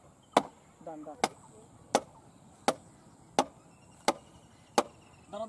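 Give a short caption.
A thin bamboo pole being hammered into an upright banana-trunk post with a hand-held club.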